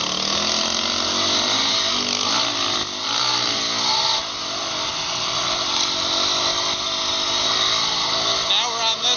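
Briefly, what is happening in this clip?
Dirt bike engine being ridden along a trail, its pitch rising and falling with the throttle.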